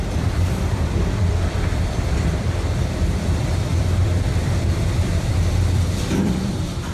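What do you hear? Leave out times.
Otis traction elevator car travelling down: a steady low rumble from the moving cab.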